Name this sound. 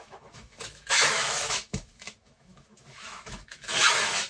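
packing tape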